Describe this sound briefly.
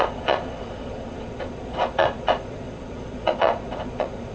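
A Grunow 1191 vacuum-tube radio's loudspeaker giving short bursts of static at irregular intervals over a low hiss as the tuning knob is turned. The bursts mark where stations should be, but no program comes through, a fault the restorer thinks could be in one of the IF stages or the detector.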